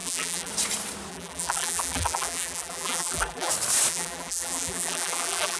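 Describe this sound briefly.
Fabric laptop sleeve being handled: a string of short rustles and brushing sounds.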